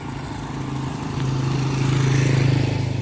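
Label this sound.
vehicle engine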